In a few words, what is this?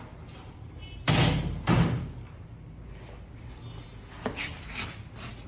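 wooden crate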